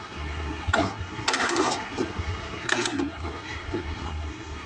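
Metal ladle stirring vegetable soup in a metal pot, scraping and sloshing in irregular strokes, over a low steady rumble.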